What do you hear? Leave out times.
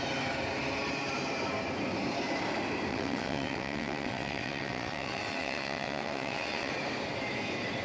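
Container well cars of a long intermodal freight train rolling past close by: a steady loud rumble of steel wheels on rail, with a wavering high squeal from the wheels over it.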